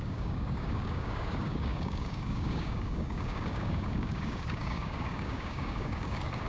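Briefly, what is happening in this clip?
Steady wind noise buffeting the GoPro's microphone, with mountain-bike tyres rolling over loose dirt and gravel on a fast downhill descent.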